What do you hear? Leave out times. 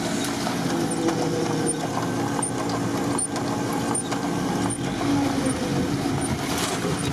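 An off-road 4x4's engine heard from inside the cab, running under load as it drives over rough ground, with the revs rising and falling.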